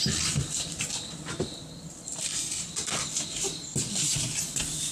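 A cat brushing right up against the microphone: rustling fur with a few soft knocks, several near the start and two more about three and four seconds in.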